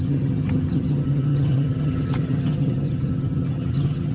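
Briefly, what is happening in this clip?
Steady low drone of the diesel engines of road-works machinery, a small ride-on tandem road roller and a backhoe loader, running at a constant speed, with a few faint clicks.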